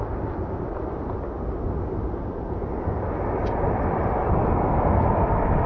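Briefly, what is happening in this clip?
Heavy wind buffeting the microphone.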